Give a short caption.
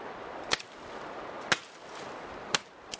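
Hatchet chopping dead wooden branches.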